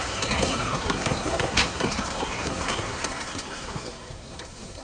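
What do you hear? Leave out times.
Free-improvised percussion.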